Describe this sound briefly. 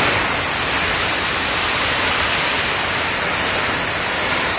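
High-pressure car-wash wand spraying water against an SUV's rear hatch and window: a loud, steady hiss of spray.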